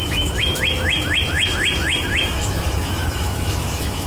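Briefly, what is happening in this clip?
A bird calling.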